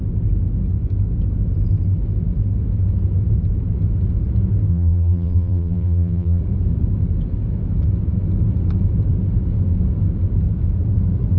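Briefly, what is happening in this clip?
A car driving at a steady speed: an even, low rumble of road and engine noise.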